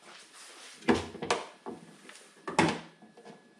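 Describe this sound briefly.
Irregular plastic knocks and clicks of a Ford Focus ST's tail light housing being worked and pulled loose from its retaining clip by hand.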